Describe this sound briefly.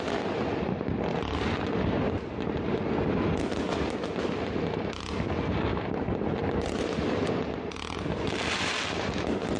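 Many fireworks going off at once, a continuous dense mass of bangs, pops and crackles with no pause.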